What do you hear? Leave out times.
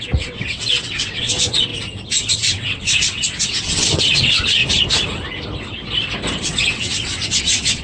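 A flock of budgerigars chirping and chattering.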